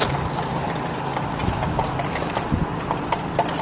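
Breeze blowing along a city street, with scattered light ticks and rustles of litter shuffling in the wind over a steady low hum.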